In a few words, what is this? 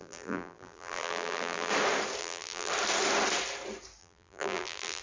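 puzzle pieces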